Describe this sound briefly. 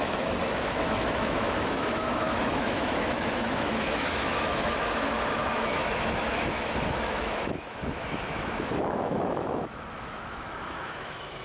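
A double-stack container freight train rolls past, its steel wheels clattering on the rails.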